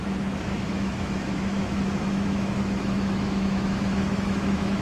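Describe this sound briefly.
Heavy diesel construction machinery running steadily with a constant low hum.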